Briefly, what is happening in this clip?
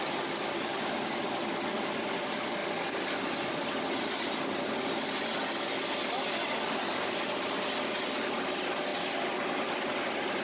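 Concrete mixer truck's engine running steadily with the drum turning while concrete is discharged down the chute, with a few scattered clicks and scrapes.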